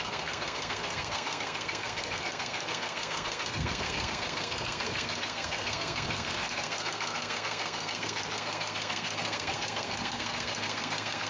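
Steady, fast mechanical rattling of machinery running on a ship's deck, with one low thump about three seconds in.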